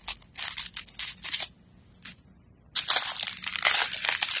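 Small clear plastic bags of diamond painting drills crinkling and rustling as they are handled, in two spells with a pause of about a second between them; the second spell, starting about three seconds in, is denser.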